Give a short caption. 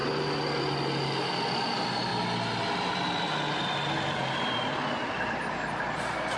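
Truck engine running steadily.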